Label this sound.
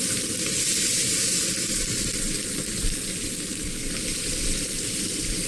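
frying food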